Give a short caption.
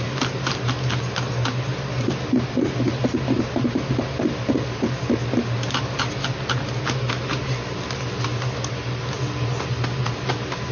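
Fingers tapping, pressing and rubbing on the clear plastic wrapping of a pack of plastic toy accessories, making light crinkles and clicks.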